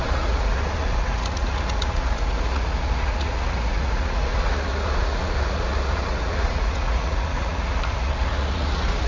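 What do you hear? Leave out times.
Semi truck's diesel engine idling, a steady low rumble heard from beside the cab.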